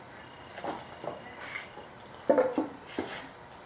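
A few short knocks and scrapes of objects being handled on a workbench, the loudest about two and a half seconds in.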